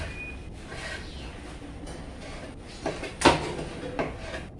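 Kitchen knives chopping tomatoes on plastic cutting boards: a few scattered knocks over low background noise, the loudest about three and a half seconds in.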